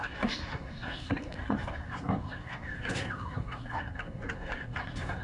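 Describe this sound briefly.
Chickens clucking softly while pecking grain from a bamboo feed trough, with many quick taps of beaks on the wood.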